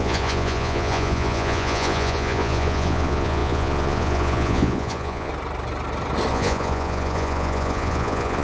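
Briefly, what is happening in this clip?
Tractor diesel engine running steadily.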